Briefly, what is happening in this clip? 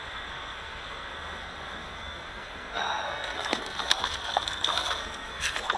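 Steady rush of a trout stream around the angler's legs.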